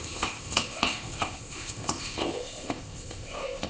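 A steel spoon stirring dried turkey berries (sundakkai vathal) frying in a little oil in a small stainless steel pan. It scrapes and clinks irregularly against the metal, more often in the first half, over a faint sizzle.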